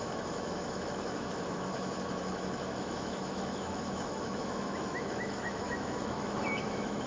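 Isuzu aerial work platform truck running steadily, its engine driving the hydraulic boom that holds and moves the work platform. A few faint high chirps come about five seconds in, and the sound cuts off abruptly near the end.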